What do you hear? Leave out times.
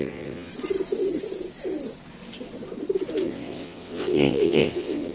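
Domestic pigeons cooing repeatedly in a loft: low, throaty calls that come again and again.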